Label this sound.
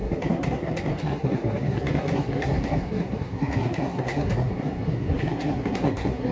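train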